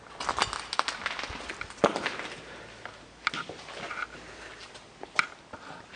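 Footsteps crunching over debris on a gritty floor, with irregular sharp clicks and knocks, the loudest about two seconds in and about five seconds in.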